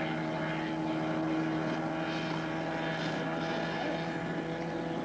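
A 2002 Penn Yan Swift motorboat's engine running at a steady pitch, a constant hum with a rushing hiss that swells and fades over it.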